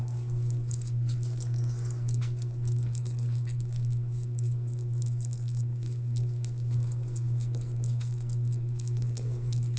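Soft paintbrush dabbing and scrubbing paint over air-dry clay castings: a continuous run of light, quick ticks and scratches, over a steady low hum.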